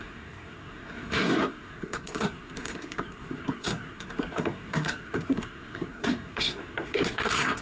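Metal tweezers clicking and scraping against the feed dogs of an old Singer sewing machine, picking out dust and lint packed hard around them. Irregular sharp clicks, with a longer scrape about one and a half seconds in and another near the end.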